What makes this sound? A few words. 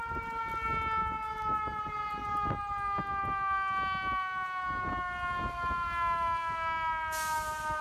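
fire engine siren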